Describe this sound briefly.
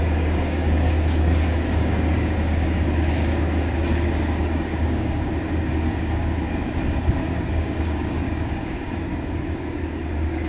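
Loaded freight hopper wagons rolling past on the rails, a continuous rumble with occasional wheel knocks, slowly growing quieter as the train moves away.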